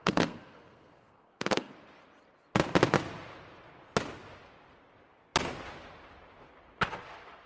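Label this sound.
fireworks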